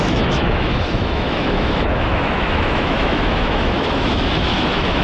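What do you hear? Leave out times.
Loud, steady rush of river whitewater around a kayak running a rapid.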